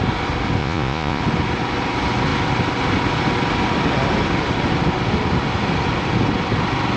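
Motorcycle being ridden at road speed: the engine runs steadily under a constant rush of wind and road noise on the rider's microphone.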